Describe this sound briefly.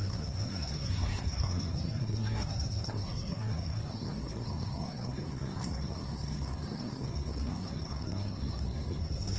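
Insects chirping in a steady high-pitched chorus at two pitches, with a low rumble underneath and a few faint clicks.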